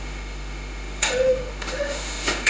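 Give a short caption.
A spoon and plastic containers handled while scooping ingredients: a few soft clicks and scrapes.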